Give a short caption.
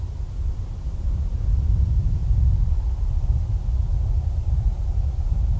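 Wind buffeting an outdoor microphone.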